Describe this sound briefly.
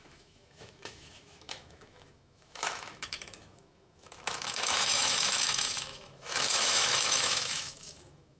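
Hard, candy-coated popcorn poured onto a plate, the pieces clattering and clinking as they land.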